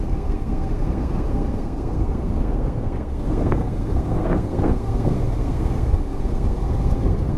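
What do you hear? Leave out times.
Wind rushing over the microphone of a moving motorcycle, with the engine running underneath at a steady road speed.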